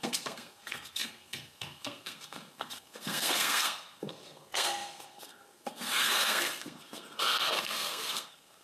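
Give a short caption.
Steel drywall knife scraping setting-type joint compound (hot mud) onto the paper tape of an inside corner and off a hawk.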